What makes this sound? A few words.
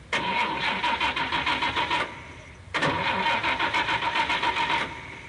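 car engine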